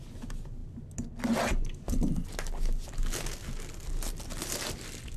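Plastic shrink wrap being torn and crinkled off a sealed box of baseball cards, in a few rough rips.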